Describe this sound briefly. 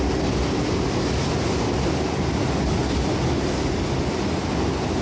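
Steady rumbling roar of subway trains echoing through an underground New York City subway station, an even noise with no distinct events.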